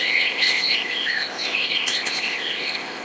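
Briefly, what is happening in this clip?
Small birds chirping over a steady insect trill like crickets.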